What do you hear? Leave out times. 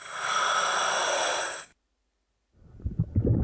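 Scuba diver breathing through a regulator underwater.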